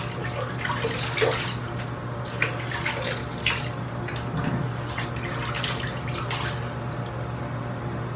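Water from a running sink tap, splashed irregularly as hands scoop it onto the face to rinse off shaving lather; the splashing thins out near the end.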